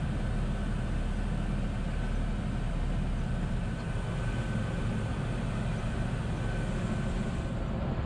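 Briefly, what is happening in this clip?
Tractor diesel engine running steadily under load, heard from inside the cab, mixed with the drone of a forage harvester chopping corn for silage alongside. A faint high whine comes and goes over the steady low drone.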